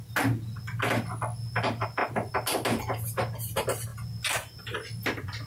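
Screwdriver working the screws on a storm door's handle hardware: many small, irregular metal clicks and taps.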